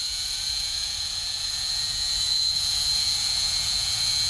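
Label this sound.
zip line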